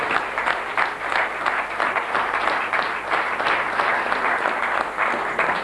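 An audience applauding, many hands clapping steadily throughout.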